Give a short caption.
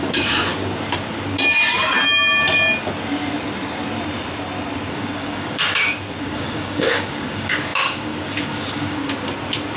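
Metal spatula scraping and knocking against a metal kadai while stirring semolina in milk and water.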